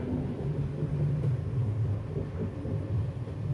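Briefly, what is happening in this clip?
Detroit People Mover car running along its elevated guideway, heard from inside the car: a steady low rumble of its steel wheels on the rails.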